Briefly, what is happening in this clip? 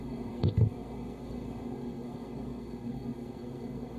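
Steady hum of a window-type room air conditioner.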